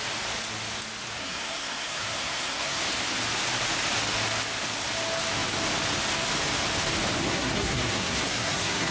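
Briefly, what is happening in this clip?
Heavy rain pouring down as a steady rushing hiss.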